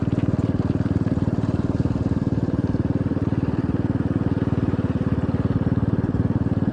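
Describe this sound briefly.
Motorcycle engine running steadily while riding along.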